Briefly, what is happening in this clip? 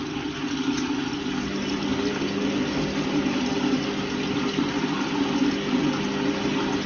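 Front-loading washing machine in its wash cycle: wet laundry sloshing and tumbling in the turning drum over a steady motor hum.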